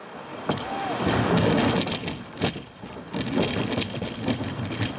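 Plastic kayak hull scraping and knocking over rock, a run of irregular bumps and grinding scrapes over rushing water, with one short squeak about half a second in.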